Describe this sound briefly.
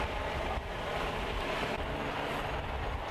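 Steady vehicle engine and traffic rumble with no breaks.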